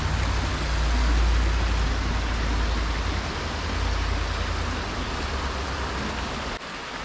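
Small mountain creek running over rocks, a steady rushing hiss. A low rumble lies underneath and cuts off suddenly near the end.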